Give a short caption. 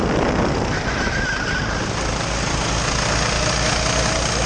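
Racing go-kart driving flat out, its motor running continuously with wind rushing over the microphone.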